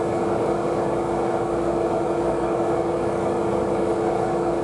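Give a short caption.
Steady engine drone with a constant pitched hum.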